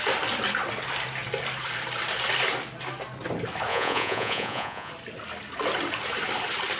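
Water sloshing and splashing as wet clothes are handled in the wash tub of a twin-tub washing machine, the swishing rising and falling in surges over a low steady hum.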